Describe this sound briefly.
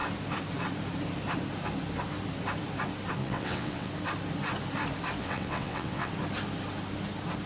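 Felt-tip colouring pen scratching on paper in quick short strokes, colouring in a drawing.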